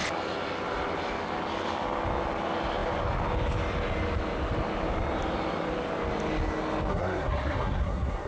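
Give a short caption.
Ultralight aircraft engines and propellers droning in flight, their pitch sliding slowly up and down as they pass.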